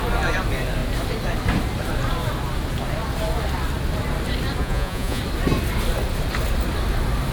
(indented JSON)
{
  "title": "南門市場, Taoyuan Dist., Taoyuan City - Walking through traditional markets",
  "date": "2016-10-12 12:47:00",
  "description": "Walking through traditional markets, Traffic sound",
  "latitude": "24.99",
  "longitude": "121.31",
  "altitude": "103",
  "timezone": "Asia/Taipei"
}